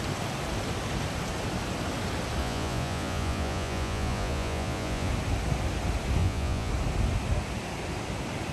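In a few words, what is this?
waterfall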